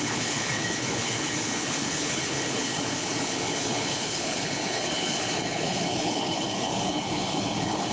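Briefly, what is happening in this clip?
McDonnell Douglas MD-80-series airliner taxiing, its two tail-mounted JT8D jet engines running at low thrust with a steady roar.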